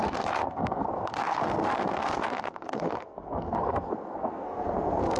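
Tropical cyclone wind gusting across a sailboat's deck and rigging and buffeting the microphone. It eases somewhat about three seconds in and picks up again near the end.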